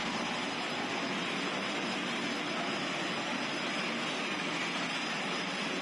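Pet-food production machinery running: a steady, even whirring drone from the incline belt conveyor and the oven line with its fans, with no breaks or changes.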